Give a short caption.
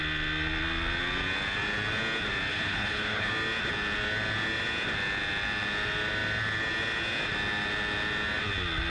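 Moto3 racing motorcycle's single-cylinder four-stroke engine at full race pace, its pitch dropping on braking and downshifts into corners and climbing again on the exits several times, with wind rushing over the helmet-mounted camera.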